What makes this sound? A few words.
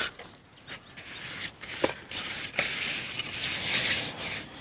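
trowel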